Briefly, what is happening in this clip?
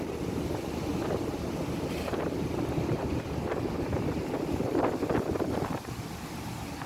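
Gale-force wind buffeting the microphone in uneven gusts, over a steady rush of wind and rough sea.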